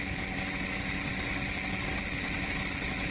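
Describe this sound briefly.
Gyrocopter in flight, its engine and propeller running steadily at an even pitch, with a rough low rumble of wind and airflow over the microphone.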